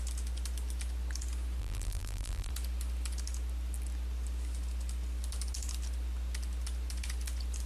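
Typing on a computer keyboard: quick, irregular clusters of light key clicks with a short lull around the middle. A steady low electrical hum runs underneath.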